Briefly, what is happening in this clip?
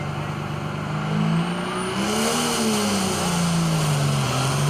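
Diesel pulling tractor engine running hard under load as it drags the weight sled.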